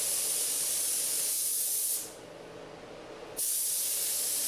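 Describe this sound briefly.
Gravity-feed paint spray gun spraying base coat onto a car's hood.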